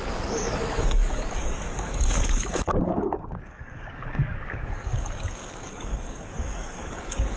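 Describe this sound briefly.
Sea water sloshing and splashing around an action camera held at the surface.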